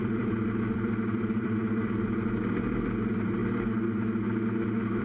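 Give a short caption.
Brushless Tiger motors and propellers of a 6S FPV multirotor running steadily in flight, heard through its onboard camera.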